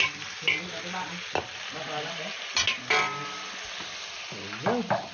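Eel frying in a wok with lemongrass and chili, sizzling steadily while it is stir-fried, with a ladle clanking sharply against the wok several times, three in quick succession about two and a half seconds in.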